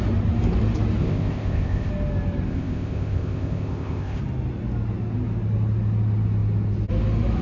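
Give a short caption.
Scania K230UB Euro 5 city bus heard from inside the passenger cabin, running along the road with a steady low rumble and a faint whine that sinks slightly in pitch.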